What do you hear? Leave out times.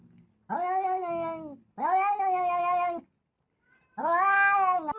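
A domestic cat meowing.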